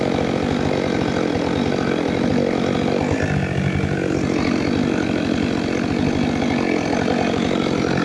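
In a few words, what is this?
chainsaw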